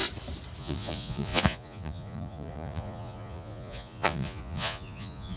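Dog shifting about on a camper van bed: a few faint, scattered knocks and clicks, the sharpest about one and a half seconds in. A faint short chirp about five seconds in.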